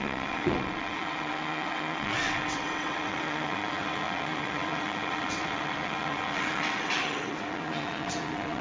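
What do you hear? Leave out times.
Hyundai-Kia SKT21 CNC turning lathe running a machining cycle on a 60 HRC hardened workpiece: a steady machine hum and whine.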